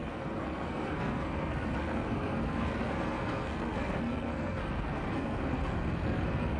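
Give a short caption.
Train crossing an overhead steel railway bridge.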